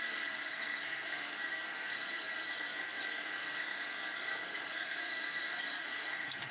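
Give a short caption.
Pencil torch flame hissing steadily with a thin high whistle as it heats the score line on a spinning glass bottle.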